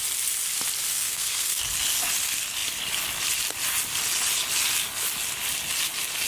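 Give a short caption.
Sausages and asparagus frying in a cast iron skillet over a campfire.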